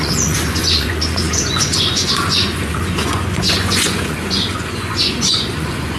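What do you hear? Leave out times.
Small birds chirping: short high chirps repeated throughout.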